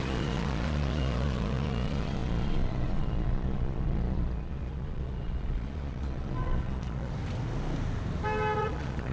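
Steady road-traffic rumble of passing vehicles, with one short vehicle horn honk near the end.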